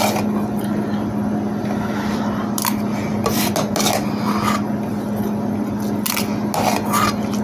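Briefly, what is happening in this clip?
A person eating rice and grilled eggplant: chewing and mouth sounds, with scattered short clicks and scrapes of a spoon and fingers against a metal rice pot and a steel sauce bowl. A steady low hum runs underneath.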